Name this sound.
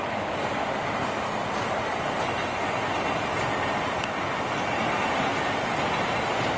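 freight train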